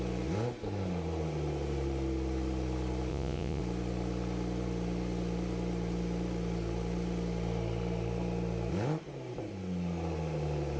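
Porsche 911 Turbo S twin-turbo flat-six idling steadily with the rear bumper off. It is blipped twice, about half a second in and again near the end, each time rising sharply in pitch and then settling slowly back to idle.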